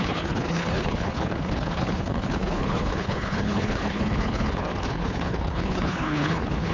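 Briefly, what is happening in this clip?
Racing go-kart engine heard onboard at speed.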